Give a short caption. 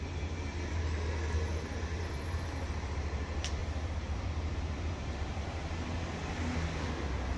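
City street traffic: a steady low rumble of vehicles passing along a busy downtown avenue.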